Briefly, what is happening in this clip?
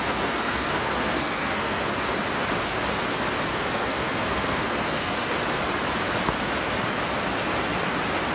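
Muddy flash-flood water rushing in a torrent, a loud, steady roar of water.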